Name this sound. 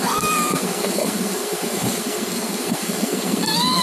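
kitten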